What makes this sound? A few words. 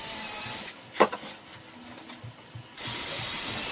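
cordless drill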